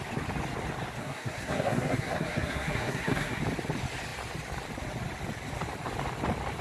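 Wind buffeting the microphone in an uneven low rumble, over the wash of surf breaking on a sandy beach.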